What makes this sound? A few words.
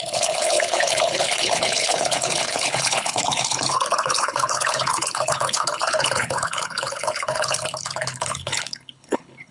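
pouring water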